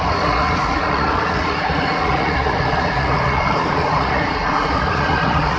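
Steady machinery din of a working sugar mill: a continuous rumbling noise with a few faint steady hum tones, without a break.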